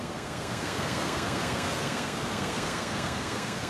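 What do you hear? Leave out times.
Ocean surf breaking on a sandy beach and washing up the shore.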